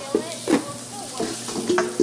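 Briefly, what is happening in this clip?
Sliced vegetables sizzling in oil in pans on a gas range, over the steady low hum of the range hood fan.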